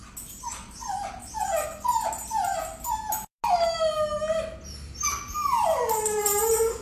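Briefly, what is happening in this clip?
A dog whining and whimpering over a bone it has just been given: a long string of short, high cries, many sliding down in pitch, with brief pauses between.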